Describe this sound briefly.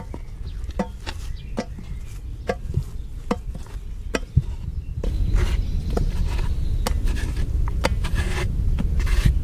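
Soft, repeated taps and clicks of filled dough dumplings being handled and set down on a wooden board.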